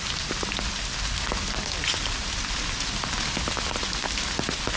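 Steady rain, with scattered drops ticking sharply and irregularly on an umbrella overhead.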